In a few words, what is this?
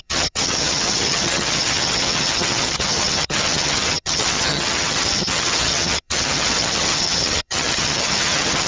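static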